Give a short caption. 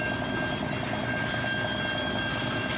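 Brill Model 75 railcars running under power as they pull away upgrade: a steady engine drone with a fine regular pulse, with a steady high whine over it.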